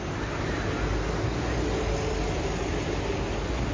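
Steady road traffic noise on a city street: a continuous rumble of passing cars with no single event standing out.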